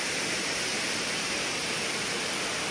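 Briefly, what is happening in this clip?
Waterfall splashing over rocks into a pool: a steady, unbroken rush of water.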